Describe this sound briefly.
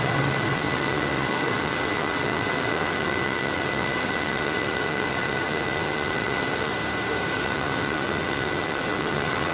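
Steady hiss with a faint high whine from a CNG dispenser while compressed natural gas flows into a vehicle.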